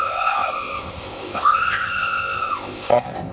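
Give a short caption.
Screaming inside a water-filled zorb ball as it rolls: one long held shriek.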